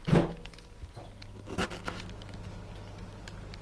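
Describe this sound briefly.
Kitchen knife slicing through a tomato on a cutting board.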